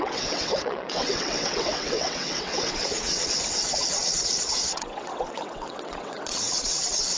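River current rushing around a wading angler's legs, a steady hiss that drops away briefly about halfway through and again near the end.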